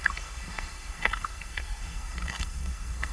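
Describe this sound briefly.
Seawater lapping and sloshing around a camera bobbing at the surface, heard as a steady low rumble with many small scattered clicks and splashes.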